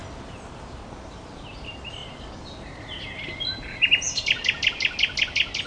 Heidekampweg, Berlin - Nightingale in bush nearby
Berlin, Mauerweg (former Berlin Wall area), a nightingale is singing in the bush two meters away, very umimpressed by pedestrians and cyclists
(Sony PCM D50)